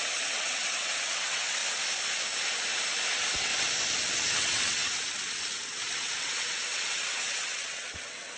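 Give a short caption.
Wren 54 Mk 3 model turbojet running with a steady high-pitched turbine whine and a rushing jet hiss.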